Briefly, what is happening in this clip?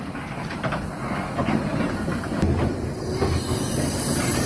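Talyllyn Railway steam locomotive No. 7 "Tom Rolt" and its narrow-gauge train passing at a crawl. A low rumble grows louder.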